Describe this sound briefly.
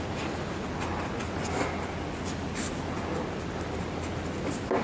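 Pen writing on lined paper: faint scratching strokes.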